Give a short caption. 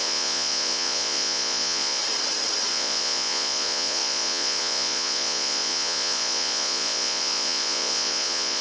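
Steady static noise: a constant, even hiss that is strongest high in the treble.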